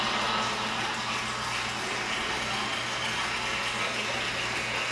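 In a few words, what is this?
applause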